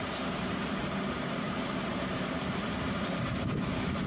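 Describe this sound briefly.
Steady mechanical hum and hiss of the surroundings.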